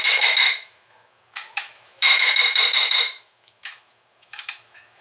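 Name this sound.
electric ratchet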